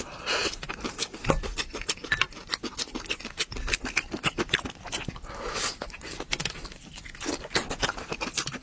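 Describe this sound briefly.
Close-up eating sounds: crisp crunching, biting and chewing of fried breaded food, a dense, irregular run of crackles.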